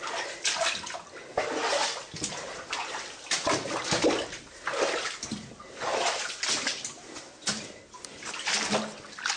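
People wading through shallow water, each step splashing and sloshing in a steady walking rhythm.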